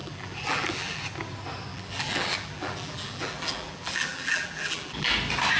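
A run of short scrapes and taps from hand work on the old electric fan's parts, the loudest near the end, over a low steady hum.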